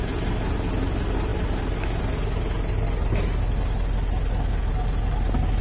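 Mitsubishi Strada's diesel engine idling steadily, heard from inside the cab, now running after it would crank but not start; the fault was the immobilizer antenna, which has been unplugged. A single short click about three seconds in.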